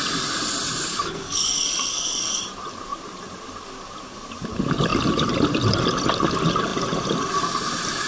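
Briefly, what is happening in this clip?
Scuba diver breathing through a regulator underwater.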